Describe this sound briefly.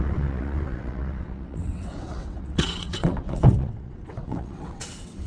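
A vehicle passing.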